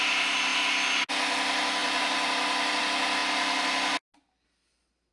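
Electric food processor running at speed, blending peaches into a purée: a steady motor whine over a dense whirr. It cuts out for an instant about a second in, then stops suddenly near the end.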